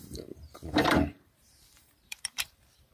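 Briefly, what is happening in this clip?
Metal hand tools clinking and being handled.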